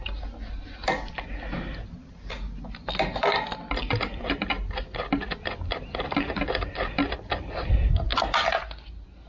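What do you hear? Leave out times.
Hand ratchet and socket clicking in quick runs as the petrol pump's 11 mm bolts are undone on a 2CV engine, with sharp metal clinks and taps of the tools against the engine.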